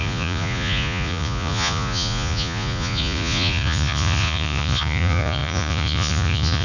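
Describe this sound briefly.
Birds chirping with scattered short calls and quick pitch glides.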